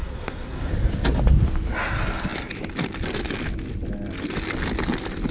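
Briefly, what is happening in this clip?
Plastic bags of soft-plastic fishing baits crinkling and rustling as they are handled and dug through.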